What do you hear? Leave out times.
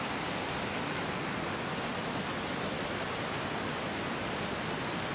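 Water rushing over rocks in a steady, loud, unbroken wash of noise, like a cascade or rapids.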